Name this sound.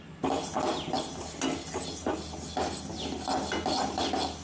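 stirring pan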